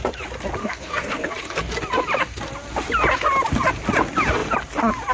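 A flock of village chickens, hens and roosters, clucking and calling in many short, overlapping calls that grow busier about halfway through. The flock is agitated, expecting to be fed.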